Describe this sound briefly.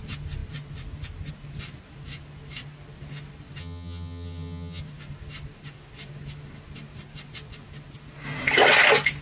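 Rockwell 6C safety razor with a Personna Super Blue blade scraping through about a week's stubble on a lathered face.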